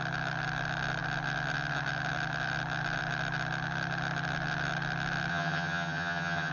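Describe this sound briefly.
Tarot Y550 hexacopter's six electric motors and propellers running in flight, picked up by the onboard camera.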